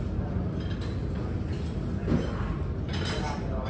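Dishes and metal cutlery clinking in a buffet dining room over steady room noise, with a couple of sharper clinks in the second half.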